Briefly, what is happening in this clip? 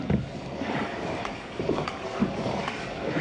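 Stunt scooter riding an indoor pump track: the small wheels rolling and rumbling over the ramps, with frequent irregular knocks and clatters from the wheels and deck.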